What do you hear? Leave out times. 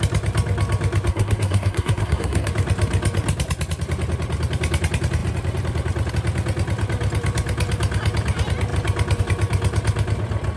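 Single-cylinder diesel engine of a two-wheel walking tractor running steadily with an even chugging pulse while the tractor drives.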